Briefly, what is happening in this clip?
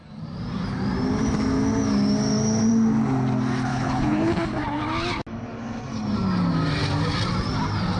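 Drift cars sliding past, their engines revving up and down over a continuous screech of tyres skidding and squealing.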